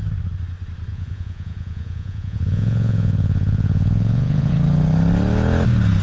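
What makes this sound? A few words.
motorcycle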